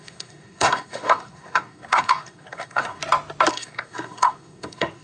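Hard plastic cutting plates, card stock and a thin metal die clacking and tapping against each other as they are stacked into a sandwich at the platform of a manual die-cutting machine: about a dozen irregular sharp clicks.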